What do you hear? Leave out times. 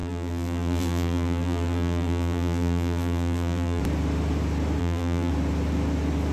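A steady low mechanical drone with several fixed pitches, like a running motor.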